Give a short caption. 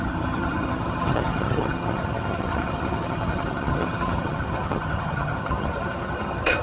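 Steady hum of a kitchen appliance.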